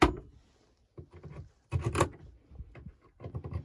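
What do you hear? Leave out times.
Wooden dresser-cabinet doors being swung shut and fastened.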